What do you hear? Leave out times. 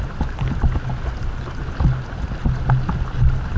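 Seawater sloshing and slapping around a camera held at the surface during sea swimming, with irregular splashes, over a steady low hum.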